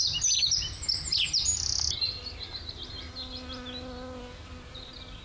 near a bee best, passengers waklking by in the distance, birds, a plane flies by
soundmap international: social ambiences/ listen to the people in & outdoor topographic field recordings